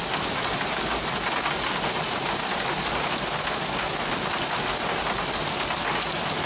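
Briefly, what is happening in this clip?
Heavy rain pouring steadily onto rooftops.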